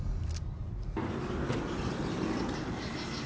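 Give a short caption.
Car interior road noise, a steady low rumble.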